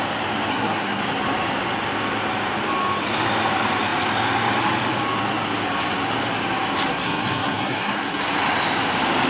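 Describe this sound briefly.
Diesel semi-truck tractor hauling a shipping container at crawling speed.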